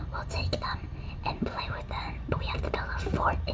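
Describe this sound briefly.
A teenage girl whispering steadily throughout, telling a secret plan in a hushed voice.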